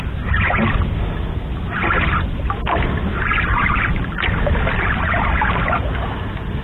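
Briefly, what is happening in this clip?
Water lapping and splashing against the hull of a small outrigger boat in irregular bursts, over a steady low rumble, with a few sharp clicks.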